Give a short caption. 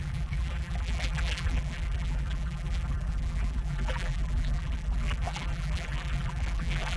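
Sea waves breaking on a rocky coast.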